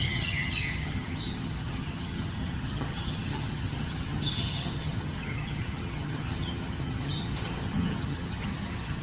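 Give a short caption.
Birds chirping outdoors over a steady low background rumble.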